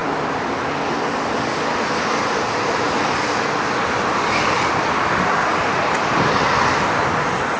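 Distant jet engine noise of an Airbus A380 on approach, a steady rushing sound that swells gently and eases near the end, mixed with wind on the microphone.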